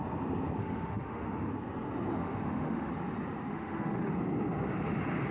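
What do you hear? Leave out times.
Twin-engine jet airliner passing overhead with its engines running.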